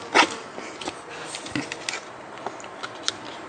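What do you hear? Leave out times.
A foil-lidded ration tray being peeled open and its food tipped into a stainless steel mess pan: small clicks and ticks, a quieter stretch, a sharp tap.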